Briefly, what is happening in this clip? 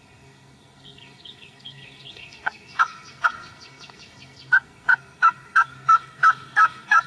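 Wild turkey yelping.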